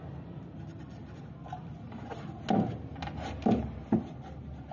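Handling knocks on a wooden workbench as the angle grinder's field stator is picked up and turned: two sharp knocks about a second apart, a lighter knock just after, and small clicks and rubs from the handling.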